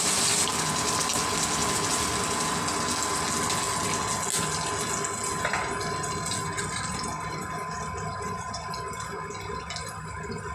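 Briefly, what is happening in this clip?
Hot oil sizzling as flour-coated chicken feet fry in a wok, turned with metal tongs.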